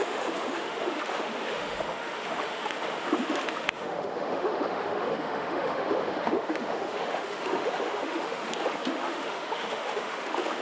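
Creek water running steadily past, a continuous rush of flowing current.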